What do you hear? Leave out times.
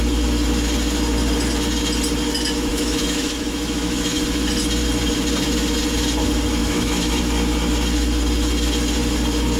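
Harman pellet stove running its blower motors, a steady mechanical hum and rattle as the stove is called to start up.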